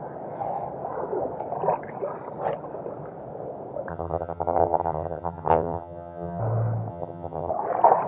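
Small waves gurgling and lapping at the shoreline, with scattered light clicks and a brief low hum about two-thirds of the way through.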